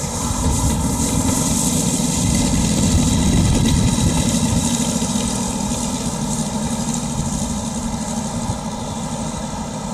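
Two Saito FG-19R3 three-cylinder four-stroke gasoline radial engines, turning three-blade propellers, running steadily at low throttle as the model taxis. They grow louder to a peak about four seconds in, then fade gradually as the plane moves away.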